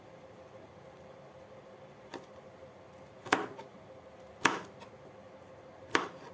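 Chef's knife chopping broccoli florets, the blade striking through onto the cutting board. There are four sharp knocks a second or so apart, starting about two seconds in, the first faint and the other three louder. A faint steady hum runs underneath.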